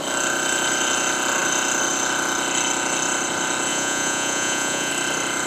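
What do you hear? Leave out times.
Mini CNC wood lathe running: a steady spindle motor hum.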